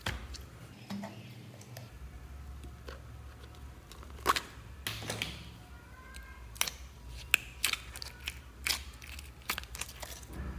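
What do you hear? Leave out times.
Slime squeezed and stretched by hand: an irregular run of sharp wet clicks, pops and crackles.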